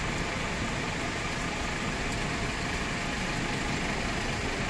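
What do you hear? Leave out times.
Steady outdoor city background noise: an even hiss over a low rumble, with no single sound standing out.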